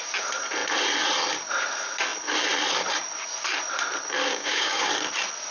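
A round chainsaw file rasping across the cutters of a Stihl MS 290's chain in repeated push strokes, roughly one a second, with small clicks as the file meets the teeth. The chain is being sharpened by hand.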